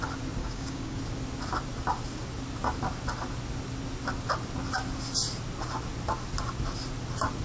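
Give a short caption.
A pen writing on paper: faint, irregular scratches and small taps as words are handwritten, over a faint steady low hum.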